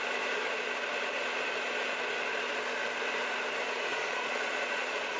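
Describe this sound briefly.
Hand-held hair dryer running with a steady whir, in two spells.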